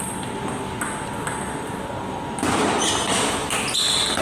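Table tennis ball being hit back and forth: a few light taps, then from about two and a half seconds in a quick run of sharp clicks and knocks off the bats and table, the first one loud.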